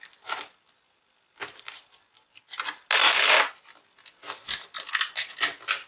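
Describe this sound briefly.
Irregular small clicks, cracks and scraping from a laptop display panel being pried away from a back cover stuck on with epoxy glue.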